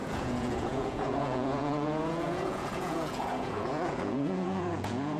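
Volkswagen Polo R5 rally car engine at full throttle, its pitch climbing and dropping again and again with gear changes, fading in at the start; a short sharp click about four and a half seconds in.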